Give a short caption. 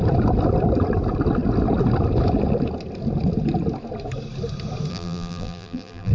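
Scuba regulator breathing.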